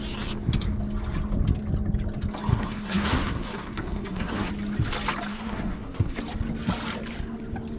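Water splashing in irregular bursts as a hooked sockeye salmon thrashes at the surface beside the boat while being brought to the net. Under it, the steady hum of an outboard motor running at trolling speed.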